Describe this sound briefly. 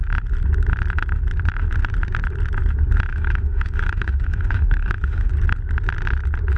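A bicycle riding over packed snow, heard from a camera mounted on the bike: a steady low rumble of tyre and wind noise with many small clicks and rattles.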